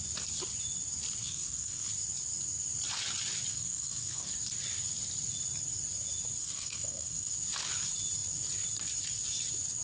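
Hands handling a freshly caught eel and its line on dry, dusty soil: a few short scuffs, rustles and clicks, the loudest about two and a half and seven and a half seconds in. A steady high hiss with faint, evenly repeating chirps runs underneath.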